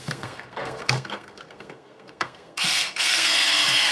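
Small cordless drill-driver whirring as it drives a screw into an RC truck's plastic body and chassis. A short burst comes near the three-second mark, followed by a steady run of under two seconds. Before it there are light clicks from handling the plastic parts.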